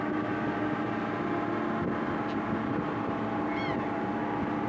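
Engines and machinery of a menhaden purse-seine fishing boat running steadily with a constant hum, and a gull calls once near the end.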